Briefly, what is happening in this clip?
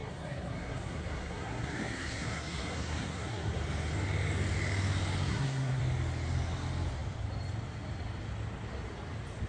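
Busy city street traffic: a city bus and motor scooters going by with their engines running, over a background of pedestrians talking.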